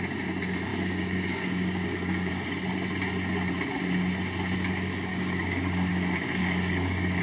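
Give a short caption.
Rice combine harvester's diesel engine running steadily under load as the machine cuts and threshes rice. It is a constant drone with a slow, regular throb.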